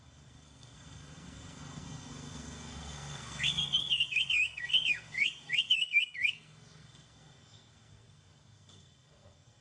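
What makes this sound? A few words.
bird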